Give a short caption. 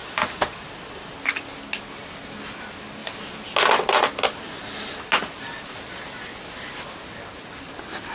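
Light clicks, taps and rustles of craft supplies being handled: a clear acrylic stamp wiped with a paper towel and a small plastic ink pad picked up and its lid snapped.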